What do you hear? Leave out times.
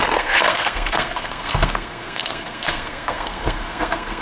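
Hands opening a Bowman Chrome box of baseball cards: wrapping crinkling and tearing, with scattered sharp clicks and taps of cardboard and packs being handled.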